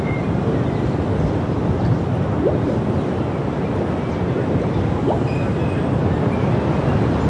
Quiet ambiance in a small harbor.
Faraway ocean beside stone walls, bubbles, birds, rare voices, little boat mats under the wind. Very few activity.
Port Tudy, Groix, Brittany, France, 2021
recorded with Schoeps MS
Recorded on Sounddevice 633